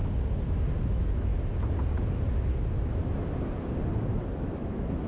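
Wind buffeting the microphone in a steady low rumble over the hiss of open water around a small fishing boat.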